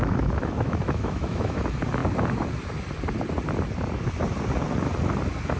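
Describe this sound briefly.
Ocean waves washing onto a beach: a steady rush of surf, with heavy wind rumble on the microphone.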